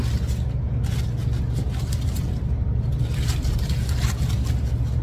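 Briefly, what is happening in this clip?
Artificial flower stems and leaves rustling and scraping in short, irregular bursts as they are handled and pushed into the arrangement, over a steady low hum.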